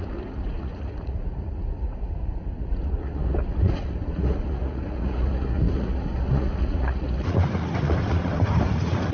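Water splashing and sloshing as a person swims through a lake, with a sharper splash a little under halfway through. Wind rumbles on the microphone underneath.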